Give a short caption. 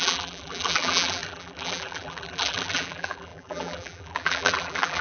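Crinkling and rustling of stiff MRE plastic ration pouches being handled and torn open, in irregular crackly bursts, with light clatter against metal mess trays.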